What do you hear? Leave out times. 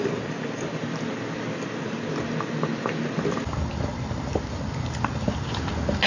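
Metal tongs and kitchen scissors clicking and clinking while cooked meat is held and snipped into pieces over a pan: irregular sharp clicks.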